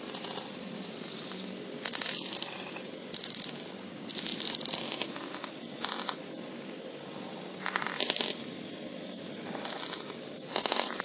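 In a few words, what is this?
campfire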